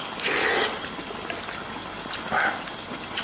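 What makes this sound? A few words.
eating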